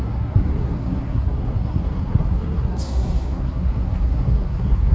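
Emergency vehicles and cars passing slowly in a line, with a low, steady rumble of engines and tyres. About three seconds in there is one short, sharp hiss of air.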